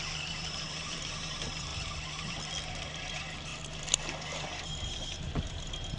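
Suzuki 90 outboard motor idling with a steady low hum. About a second before the end, louder irregular low rumbles come in over it.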